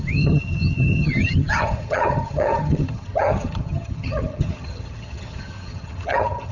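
Puppies yapping in short, high barks, several in a row about half a second apart, pausing and then starting again near the end. Before the yapping there is scuffling and thumping, and one held high whistling note that dips at its end.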